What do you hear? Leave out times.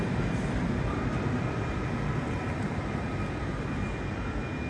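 Passenger train pulling slowly into a platform under a large train shed.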